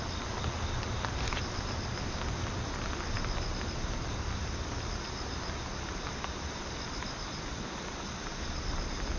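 Insects singing in a steady chorus of rapid, evenly repeating high chirps, over a low rumble of wind on the microphone.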